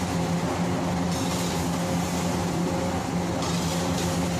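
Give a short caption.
Steady drone of a commercial kitchen exhaust hood fan, with a low hum and a faint higher tone held throughout.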